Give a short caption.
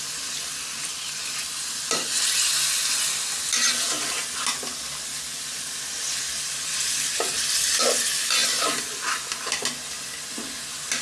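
Chicken pieces frying in spice paste in an aluminium pot, sizzling steadily while a metal spatula stirs and scrapes against the pot, with irregular knocks and scrapes throughout. This is the bhuna stage, the chicken being browned in the masala before the pot is covered.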